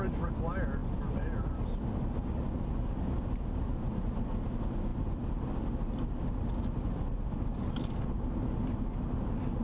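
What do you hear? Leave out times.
Steady road and engine rumble inside a car cruising along a highway, with faint speech now and then.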